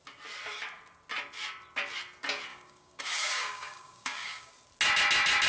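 A metal scraper is pushed in short strokes across the Royal Gourmet flat-top griddle's cooking plate, scraping off cooking residue after the cook. There are about eight rasping scrapes. The last, about four and a half seconds in, is the loudest and longest, with a ringing metallic tone.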